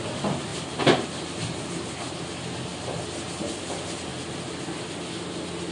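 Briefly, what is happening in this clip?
Steady factory machinery hum with a handful of short scrapes and knocks.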